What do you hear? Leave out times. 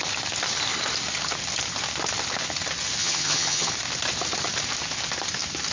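Rain pattering steadily, with the light crackle of a small kindling fire just lit in the wet.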